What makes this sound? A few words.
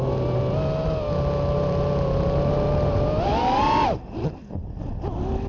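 drone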